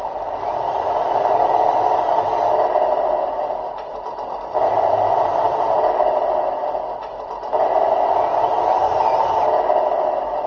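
An RC model pickup's onboard sound module playing a simulated engine sound through its small speaker, revving up and settling back three times.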